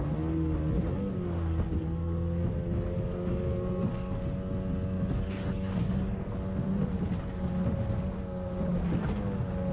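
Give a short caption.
Racing speedboat's engine running at speed, heard from on board with wind on the microphone and rushing water.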